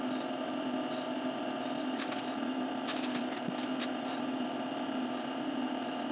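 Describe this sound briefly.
Wood lathe motor running steadily with a multi-tone hum, the workpiece turning in the chuck while it is painted.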